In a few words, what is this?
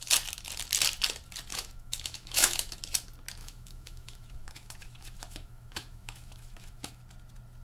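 card pack wrapper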